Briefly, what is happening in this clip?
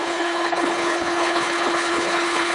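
Electric heat gun running steadily, its fan giving a constant hum with a steady whine. A steel scraper scratches softened old varnish off the wooden step.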